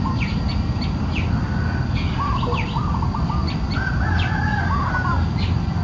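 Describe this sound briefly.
Birds calling.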